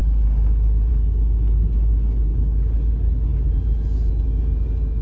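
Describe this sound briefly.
Car driving slowly, heard from inside the cabin: a steady low rumble of engine and road.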